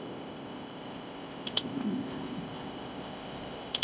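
Computer mouse button clicked, each click a quick pair of sharp ticks: one about 1.5 s in and another at the end. Otherwise near silence.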